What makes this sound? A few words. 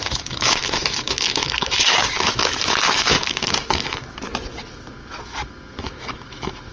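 card pack wrapper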